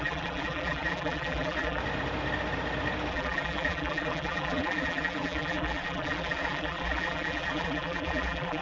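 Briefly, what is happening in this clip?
Fire truck's Detroit 60 Series inline-six diesel engine idling steadily, with a steady high whine over the low engine hum.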